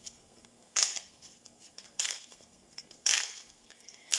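A deck of Neapolitan playing cards being shuffled by hand: four brief papery swishes, about one a second.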